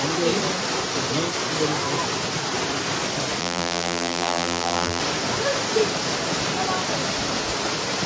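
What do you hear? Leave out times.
Waterfall rushing steadily, a continuous hiss of falling water, with faint voices in the background.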